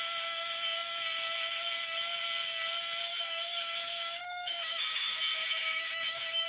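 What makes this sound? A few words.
die grinder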